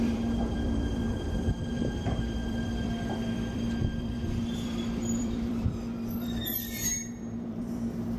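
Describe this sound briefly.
JR E127 series electric train pulling into a station: wheels clicking over rail joints and squealing on the rails as it slows.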